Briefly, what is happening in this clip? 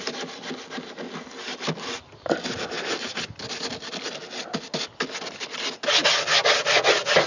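Stiff-bristled detailing brush scrubbing engine cleaner into the plastic parts of a car engine bay around a fluid reservoir. Rapid back-and-forth strokes, with a few brief pauses.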